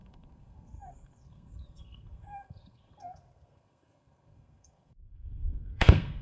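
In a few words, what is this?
animal calls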